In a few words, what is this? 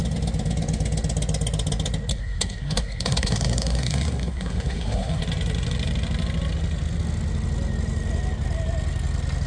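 motorcycle engine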